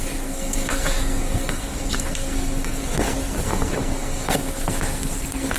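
A steady low buzzing hum, with scattered light clicks and taps from handling the controller card's wiring and plug-in connectors and one sharper click about three seconds in.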